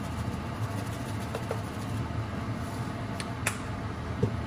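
Steady low mechanical hum with a hiss over it, like a kitchen fan or appliance running, with a couple of sharp clicks a little past the middle and a short knock near the end.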